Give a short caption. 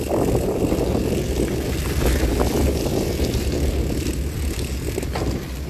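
Bicycle riding over grass and a rough dirt track: a steady tyre rumble with scattered small rattles and clicks from the bike jolting over bumps.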